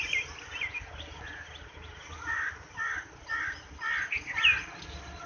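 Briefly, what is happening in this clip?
Birds calling faintly outdoors: a few quick falling chirps.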